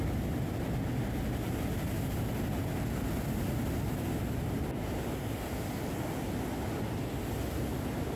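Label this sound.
wind and waves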